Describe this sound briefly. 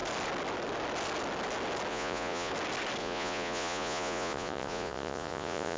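Riding noise on a moving motorcycle: wind blasting the phone's microphone, loud and distorted, over the motorcycle's engine running steadily.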